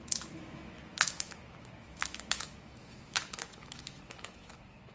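Thin clear plastic protective film being peeled off a new smartphone and crinkled in the hands: sharp, irregular crackles.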